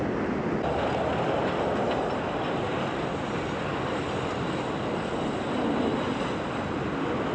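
Elevated subway train running past on its steel elevated track, a steady noise that picks up more high-pitched content about half a second in.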